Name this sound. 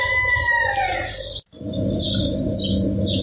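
stirring spoon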